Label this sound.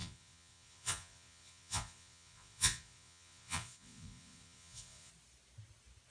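slime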